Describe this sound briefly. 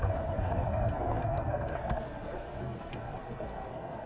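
Underwater sound through a camera's waterproof housing.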